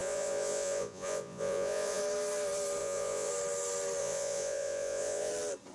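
Steam locomotive's chime whistle sounding a chord of several notes, with steam hiss. It blows the end of a long blast, a brief toot about half a second in, then a long blast that cuts off just before the end, each sagging slightly in pitch as it closes. This is the tail of a grade-crossing signal.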